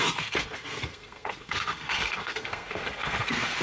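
Cardboard book packaging being handled and opened: uneven rustling and crinkling with a few sharp clicks and snaps.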